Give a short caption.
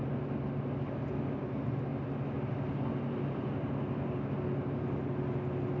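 Steady drone of a 2010 MCI D4500CL coach's Cummins ISM diesel engine, with tyre and road noise, cruising at highway speed, heard from inside the passenger cabin. The engine's low hum and a higher steady tone hold constant, with no gear changes.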